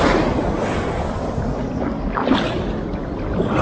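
Rushing white water churning around a kayak's hull as it runs out of the turbulent water below a weir, loudest at first and then easing off. A couple of short splashes come about two and a half seconds in and again near the end.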